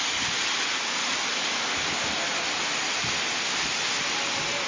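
Steady hiss of tyres on a rain-soaked road and falling rain as a convoy of fire engines and ambulances drives past, with no siren.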